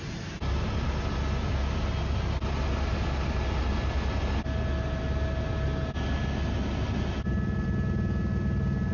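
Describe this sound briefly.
Helicopter cabin noise: the rotor's fast steady beat under a constant turbine whine, cut together from several clips so the level jumps abruptly a few times.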